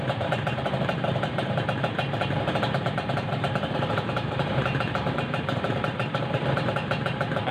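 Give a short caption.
Two two-stroke motorcycle engines, a Yamaha RX King and a Kawasaki Ninja 150, running steadily together at idle during a side-by-side fuel-consumption test, with the fast crackling rattle of two-stroke singles and twins.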